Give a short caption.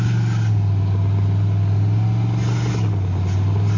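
Off-road vehicle's engine working a rough trail, its revs rising and falling over and over as the throttle is fed in and backed off.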